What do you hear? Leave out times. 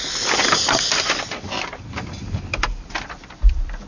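Sheets of paper being handled and rustled.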